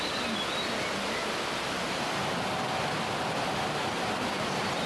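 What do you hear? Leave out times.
Outdoor ambience at a landslide site.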